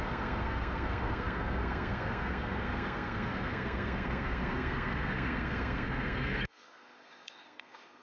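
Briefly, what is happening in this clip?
Steady wash of city traffic noise heard from high above the road.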